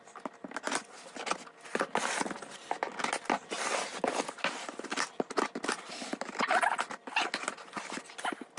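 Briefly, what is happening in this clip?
Scissors cutting the packing tape on a cardboard box: an irregular run of sharp snips, clicks and scrapes.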